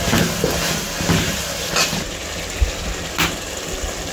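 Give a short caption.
A metal spatula clanging and knocking against an aluminium cooking pot.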